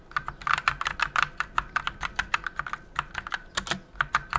Sound effects > Objects / House appliances
Keyboard typing.
Me typing on my mechanical keyboard, slower at first, then faster. Recorded with the integrated microphones on a Zoom H5, stereo settings.
typing, keyboard